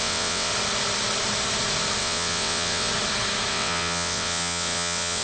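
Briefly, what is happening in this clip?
Steady hiss of a mist-coolant spray nozzle blowing on the drill bit while a CNC milling machine peck-drills a metal plate.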